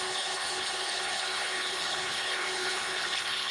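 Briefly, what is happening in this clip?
Proxxon mains-powered mini drill running at steady speed in a pantograph engraver, its D-cutter milling nickel silver sheet.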